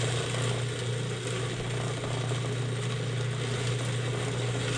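Electric food processor motor running steadily with a low hum, chopping and blending a thick chickpea and herb mixture.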